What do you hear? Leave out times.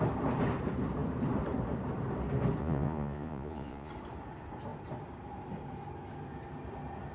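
Kawasaki C151 metro train running between stations, heard from inside the carriage.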